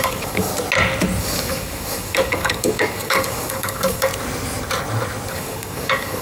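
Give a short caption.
Hand tools and metal pulley parts being handled while the pulleys are refitted with taper bushes for a toothed-belt drive: scattered, irregular clicks, clinks and knocks.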